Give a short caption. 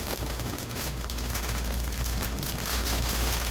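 Thin plastic bags of crystal diamond-painting drills crinkling as they are handled and pulled apart, a string of irregular crackles.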